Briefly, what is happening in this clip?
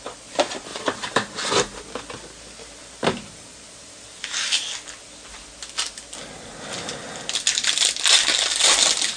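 Foil wrappers of Panini Prizm football card packs being torn open and crinkled by hand, in irregular bursts of crackling with short quiet gaps.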